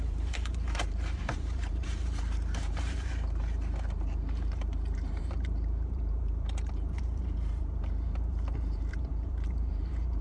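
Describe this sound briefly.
Close-up chewing and biting of pizza, with small wet mouth sounds, over a steady low hum.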